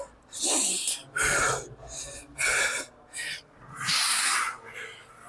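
A man breathing hard in short, forceful breaths out, about one a second, with the rhythm of the reps as he pulls a barbell through a set of rows.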